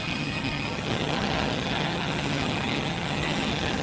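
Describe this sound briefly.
Steady din of workshop machinery in a board-cutting shop: a continuous rushing noise over a low hum, with faint thin whines in it.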